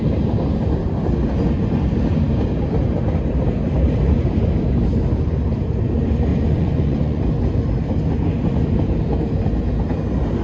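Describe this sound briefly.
Freight train of tank cars and hopper cars rolling steadily past, with a continuous low rumble and the fast clicking of steel wheels over the rail joints.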